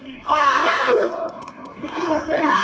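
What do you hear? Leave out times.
A person yelling and wailing loudly without clear words, the cries rising and falling in pitch and running together in long stretches.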